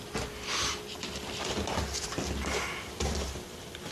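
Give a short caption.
A Doberman gnawing on a giant candy-cane rawhide chew: irregular clicks and knocks of teeth working the hard rawhide.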